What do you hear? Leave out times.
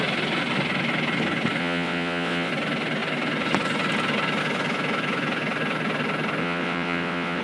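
Farm tractor engine running steadily as the tractor drives across the pasture, heard from the seat.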